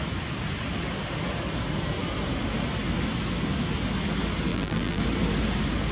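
Steady outdoor background noise: an even rushing hiss with a low rumble underneath.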